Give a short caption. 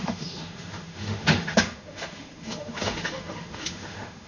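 Indistinct voices talking throughout, with scattered sharp knocks and clatter as equipment cases are handled.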